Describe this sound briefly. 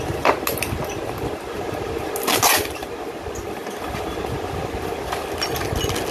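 Irregular clicks, knocks and light clinks of small metal parts and fittings being handled and fitted while a slit lamp base and column are assembled, over steady background noise.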